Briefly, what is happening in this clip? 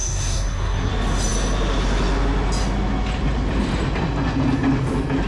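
Diesel passenger train passing close by.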